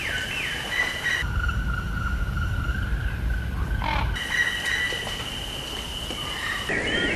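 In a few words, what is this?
bird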